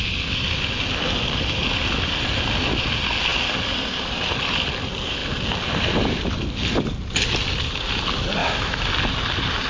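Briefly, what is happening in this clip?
Wind rushing over a GoPro's microphone while a Giant Talon mountain bike rolls along a dry, gravelly dirt trail, its tyres crunching and rumbling on the ground.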